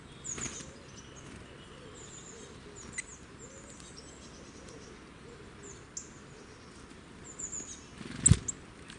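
Small woodland birds giving short, high-pitched chirps and downward-sliding call notes, scattered through, with a sharp thump about eight and a half seconds in that is the loudest sound.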